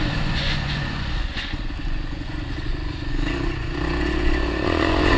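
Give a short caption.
Motocross bike engine heard close up from an on-board camera while riding. The revs rise and fall again and again as the rider accelerates and shifts.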